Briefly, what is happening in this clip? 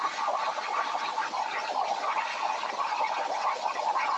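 CNC plasma table's torch cutting steel plate: the plasma arc and its air stream make a steady, rough hiss as the torch travels along the cut.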